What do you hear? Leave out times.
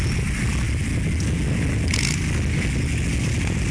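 A large pack of cruiser and touring motorcycles riding past in a slow procession, their many engines blending into one loud, steady low rumble.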